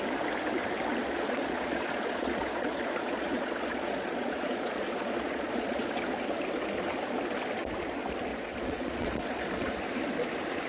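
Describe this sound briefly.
Steady rush of flowing water.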